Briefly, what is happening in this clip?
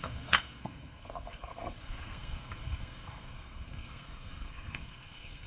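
Insects shrilling steadily in a thin, high band over a low rumble, with a few sharp clicks.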